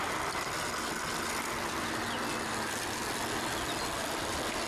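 Steady hum of a motor vehicle's engine running, over an even street noise.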